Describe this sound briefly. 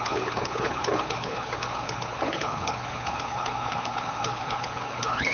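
KitchenAid Artisan stand mixer running steadily as it kneads bread dough, its motor giving a steady whine with light clicks.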